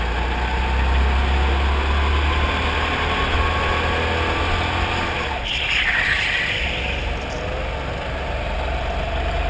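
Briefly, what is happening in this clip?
Go-kart engines running on an indoor track, the pitch rising and falling as the kart speeds up and slows through the corners.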